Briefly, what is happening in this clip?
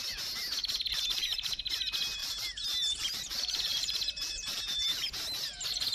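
Bird-lure recording of agitated sooty-headed bulbul calls mixed with a dense chorus of small birds chirping and squeaking, with no pause.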